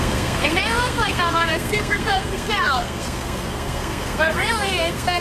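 Steady low hum of an idling vehicle engine, with a person's voice talking in two short stretches over it.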